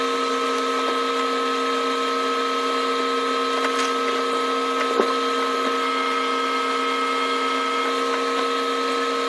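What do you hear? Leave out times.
A few soft taps and scrapes.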